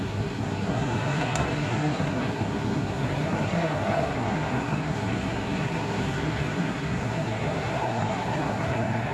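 Steady engine drone with a faint whine that holds its pitch and fades out near the end.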